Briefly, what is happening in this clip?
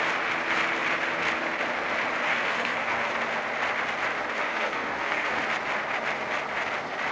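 Wind rushing past a helmet-mounted camera at road speed, over the Honda CB600F Hornet's inline-four engine running underneath.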